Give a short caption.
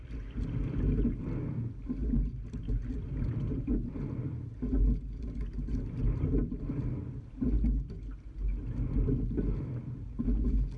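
Sculling shell under way, heard from a camera mounted on its bow deck: a steady low rumble and water rushing past the hull, with repeated knocks from the oars and rigging.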